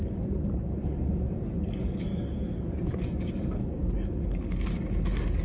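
A person chewing food, with faint scattered mouth clicks over a steady low hum.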